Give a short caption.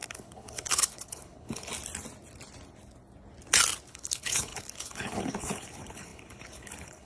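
Irregular, close-up rustling and crunching noises.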